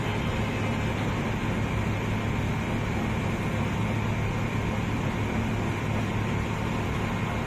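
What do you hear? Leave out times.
Steady drone of a sand barge's unloading machinery: a constant low hum with a fainter steady higher tone over a rushing noise, unchanging throughout.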